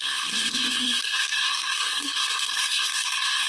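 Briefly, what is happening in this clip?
Stick (shielded metal arc) welding electrode burning a steady crackling arc against steel plate.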